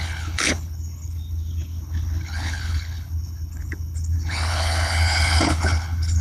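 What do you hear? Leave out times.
Small electric motor of a Bezgar 1:18 scale RC truck whining up and down in repeated bursts as it speeds up and slows, with the tyres rolling on concrete.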